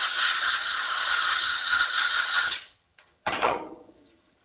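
A blast of compressed air from a blow gun hissing steadily for about three seconds and stopping abruptly, blowing swarf out of a freshly cut thread on a metal lathe; a short metallic clatter follows about three and a half seconds in.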